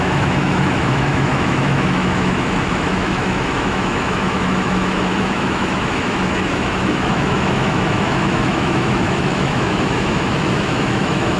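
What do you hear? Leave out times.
Steady mechanical drone of a running snack-pellet production line's machinery.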